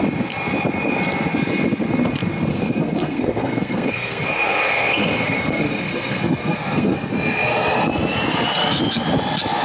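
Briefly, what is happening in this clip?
Airbus A321-231's IAE V2500 turbofan engines whining steadily at low power.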